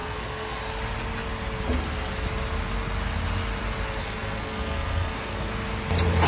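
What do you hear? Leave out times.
Heavy diesel earthmoving machinery running.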